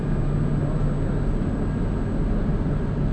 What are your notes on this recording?
At the villages terminal station. A train arrives. The sounds of the train guards whistle, the beep signal as the doors close and the departure of the regional train parallel to a man talking to his dog. Kautenbach, Bahnhof, Zugabfahrt, Am Bahnhof des Dorfes. Ein Zug fährt ein. Das Geräusch der Pfeife des Zugschaffners, das Tut-Signal, wenn die Türen schließen und die Abfahrt des Regionalzuges. Gleichzeitig redet ein Mann mit seinem Hund. Kautenbach, gare, départ d'un train, À la gare du village. Un train entre en gare. Les bruits du contrôleur qui siffle, le signal sonore lorsque les portes se referment et le départ du train en parallèle avec un homme qui s’adresse à son chien. Project - Klangraum Our - topographic field recordings, sound objects and social ambiences